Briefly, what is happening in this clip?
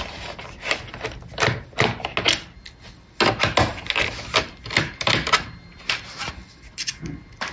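Precision screwdriver backing out the bottom-cover screws of an MSI GF75 gaming laptop: quick irregular clicks and ticks of the bit turning in the screws against the plastic case, in bursts with short pauses between screws.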